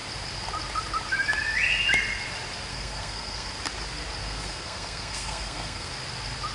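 Forest ambience: a steady high-pitched insect drone, with a bird singing a short phrase of notes that climbs in pitch about half a second in and again near the end.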